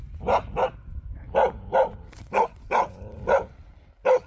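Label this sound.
dog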